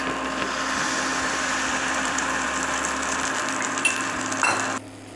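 Kefir pancake batter sizzling in hot sunflower oil in a stainless steel skillet, a steady frying hiss with a couple of sharp clicks near the end. The sizzle cuts off abruptly about four and a half seconds in.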